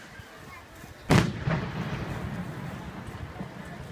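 An aerial firework shell bursting with a single loud boom about a second in, followed by a long rumbling echo that slowly dies away.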